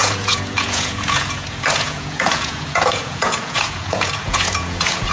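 Flat metal spatula scraping and knocking against a stainless steel wok as crabs and onions are stir-fried, the crab shells clattering; irregular strokes, some sharper than others.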